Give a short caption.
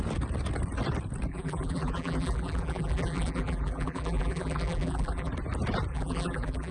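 Steady rush of road and wind noise from a car travelling at highway speed.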